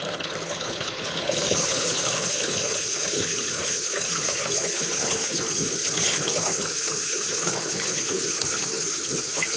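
Kitchen faucet running a steady stream of water into a plastic watering can held under it, filling it. The rush turns a little louder and brighter about a second in.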